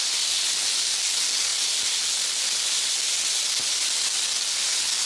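Thin strips of beef sizzling steadily in very hot olive oil in a wok on full heat.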